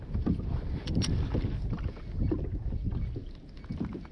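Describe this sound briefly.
Wind buffeting the microphone and small waves lapping against a plastic kayak's hull, with a few light clicks and knocks of gear.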